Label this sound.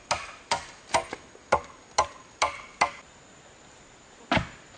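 wood chopping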